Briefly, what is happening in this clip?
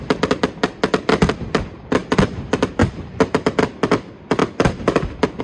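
Fireworks display.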